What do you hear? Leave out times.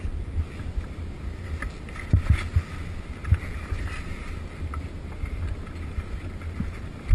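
Skis swishing and hissing through deep powder snow, with a steady low rumble of wind on the camera microphone.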